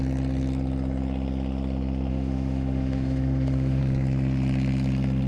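A 40 hp outboard motor running steadily at idle, one unchanging engine note that grows slightly louder about halfway through.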